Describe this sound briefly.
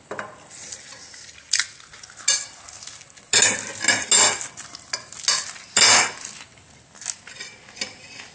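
Scattered eating sounds: a fork clinking against a plate of salad and lettuce being chewed close to the microphone, in short, irregular clicks and crunches.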